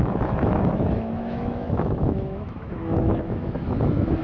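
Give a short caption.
Turbocharged motorcycle-engined carbon car accelerating through the gears, each gear a slowly rising engine note that breaks off at the shift. Wind buffets the microphone throughout.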